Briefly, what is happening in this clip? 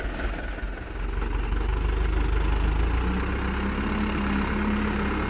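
A loaded Hino dump truck's diesel engine working up a dirt road, growing louder as it approaches.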